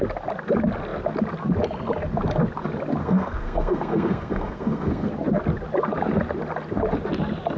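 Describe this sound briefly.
Water splashing and lapping against the hull of a plastic sit-on-top kayak as it is paddled, with the splash of the double-bladed paddle's strokes; irregular, with a few louder slaps.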